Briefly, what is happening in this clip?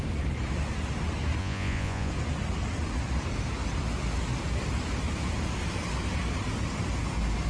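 Steady road traffic on a wet multi-lane avenue: cars passing with continuous road noise.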